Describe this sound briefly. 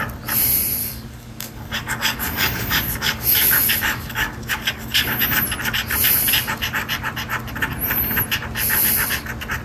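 A coin scratching the coating off a scratch-off lottery ticket in quick, repeated back-and-forth strokes, faint.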